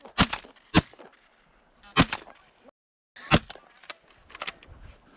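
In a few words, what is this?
shotgun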